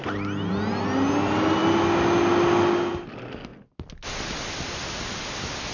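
Vacuum cleaner motor starting up, its whine climbing in pitch and levelling off, then cutting off. About a second later comes a steady television static hiss.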